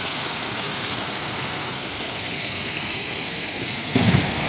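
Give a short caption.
Steady rushing noise of a distant mountain waterfall.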